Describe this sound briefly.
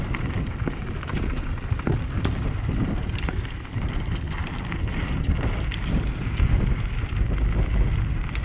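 Mountain bike riding over a rocky trail: wind rumbling on the bike-mounted microphone, with tyres rolling over loose rock and many small clicks and rattles from the bike.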